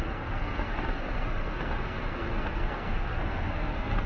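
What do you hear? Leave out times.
A car driving along: a steady rumble of road and engine noise, heaviest in the low end, with no marked changes.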